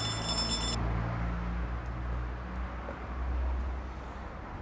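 Electric doorbell buzzing once for about a second, over a low traffic rumble that swells and fades. Near the end comes a single sharp click as the front door is opened.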